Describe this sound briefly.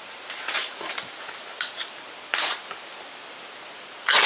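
Ferrocerium rod scraped hard with a knife, throwing sparks onto fatwood shavings. After a few light scratches come three long loud strokes.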